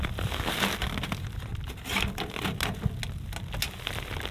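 Nylon tent fabric crinkling and rustling in many short, irregular strokes as a person presses against it and works at the stovepipe on the roof, over a low wind rumble.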